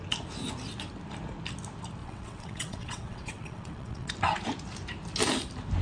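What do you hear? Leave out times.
Wet mouth sounds of biting and chewing a chili-sauced octopus: sticky smacks, slurps and many sharp wet clicks, over a steady low hum.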